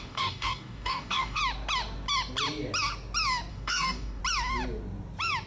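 Indian ringneck parakeet giving a fast run of short, repeated calls, about three a second, with one last call about five and a half seconds in. The calls are agitated, the parrot defending its basket from a touching hand.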